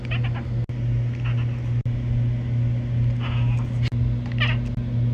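A ginger cat making four short, quiet calls, about one every second or so, over a steady low hum.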